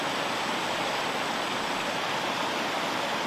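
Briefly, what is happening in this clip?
A fast, shallow river running over rocks in rapids, a steady rush of water.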